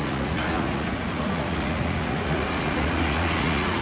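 Road traffic noise with a steady low engine hum running throughout, and voices mixed in.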